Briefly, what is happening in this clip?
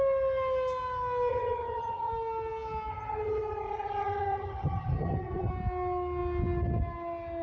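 Federal Signal 2001-130 electromechanical outdoor warning siren sounding a single steady wail whose pitch slides slowly lower throughout, during a siren test.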